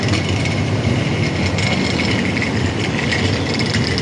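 Vehicle engines idling steadily in city street noise, with a low hum and scattered light rattles.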